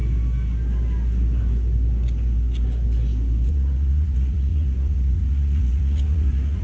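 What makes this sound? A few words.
rumble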